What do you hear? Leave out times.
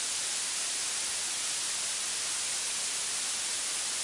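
Loud, steady static hiss like white noise, brightest in the treble, with no change in level or character.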